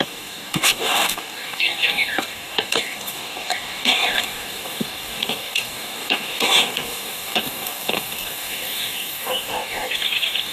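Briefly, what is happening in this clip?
A dozen or so sharp clicks and knocks at irregular intervals.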